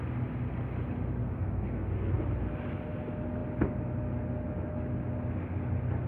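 Boat engine running steadily underway, a low even drone heard aboard with wind and water noise over it. A short sharp click comes about halfway through and a thump near the end.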